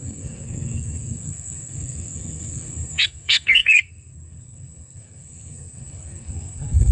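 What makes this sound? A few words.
bulbul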